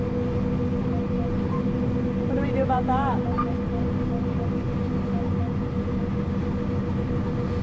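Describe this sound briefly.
Combine harvester running steadily while cutting beans, heard from inside the cab: an even machine drone with a constant hum.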